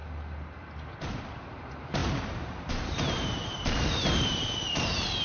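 Fireworks going off overhead: about five sharp bangs, roughly a second apart, the loudest near the middle. High whistles glide slowly downward through the second half.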